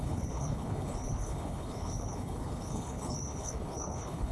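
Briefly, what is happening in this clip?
A small songbird calling.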